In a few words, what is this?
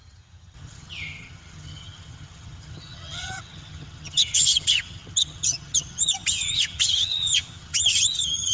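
animal calls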